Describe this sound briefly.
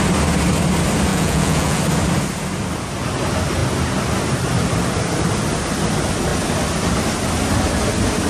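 Giessbach Falls waterfall.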